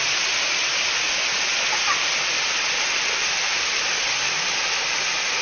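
Steady, loud, high-pitched hiss that holds even, with no pulses or rhythm.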